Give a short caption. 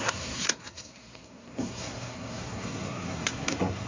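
Automated library return machine running.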